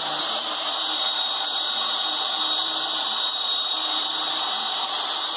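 Porter-Cable 7518 router motor running at speed as the spindle of a CNC router, a steady high whine, while the bit engraves a design into plywood. Faint lower hums come and go underneath.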